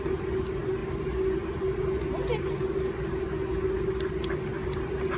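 A steady low mechanical hum with a low rumble beneath it, with a few faint light taps of footsteps on a hardwood floor.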